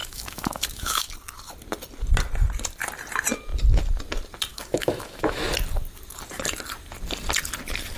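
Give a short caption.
A person eating close to the microphone.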